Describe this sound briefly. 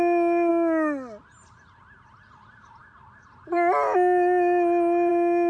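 German Shepherd howling at a siren: two long, steady howls, each sliding down in pitch as it ends.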